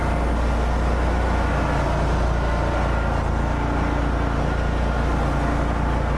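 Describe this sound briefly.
Zero-turn riding lawn mower engine running steadily while mowing, with a constant low hum and engine drone.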